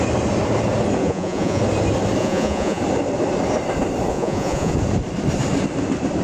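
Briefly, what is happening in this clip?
Intermodal freight train passing close by.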